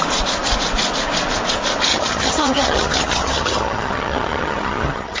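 Leaves scrubbed briskly on wet skin as a soap substitute, in rapid even strokes of about six a second that stop about three and a half seconds in. A thump follows near the end.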